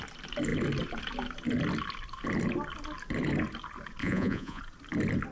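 Drinking water being poured into a cup or container, coming in a series of short spurts about one a second.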